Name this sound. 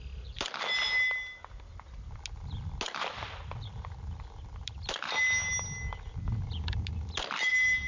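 pistol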